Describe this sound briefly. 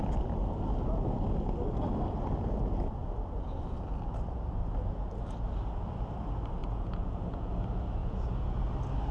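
Street ambience: steady road traffic rumble with people's voices here and there.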